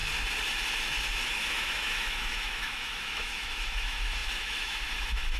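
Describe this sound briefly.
Whitewater rapids rushing and splashing around a canoe, a steady churning hiss with a low rumble underneath.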